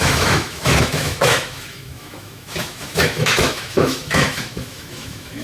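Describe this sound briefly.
Packing tape on a cardboard box being cut and torn, and the cardboard flaps being pulled open: a string of short scraping, tearing rasps in two bunches with a lull between.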